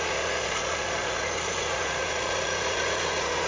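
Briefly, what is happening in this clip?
Oleo-Mac electric hedge trimmer running steadily, its motor driving the reciprocating blades as they cut through a hedge.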